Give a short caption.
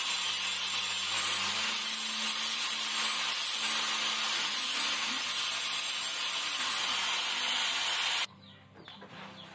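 Handheld electric angle grinder running with its disc against a metal rod, a steady high whine over a harsh grinding hiss.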